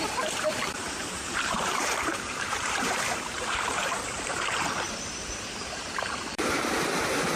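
Shallow river running over stones, with scattered short crunches and splashes. About two-thirds of the way through it switches abruptly to a louder, steadier rush of a small creek.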